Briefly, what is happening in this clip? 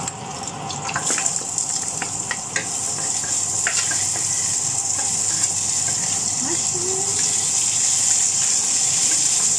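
Food stir-frying in a hot pan.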